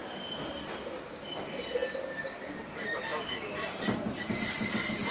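Choshi Electric Railway train heard from inside the car while running, with the wheels squealing against the rails over the running noise. The high, thin squeal grows stronger about halfway through.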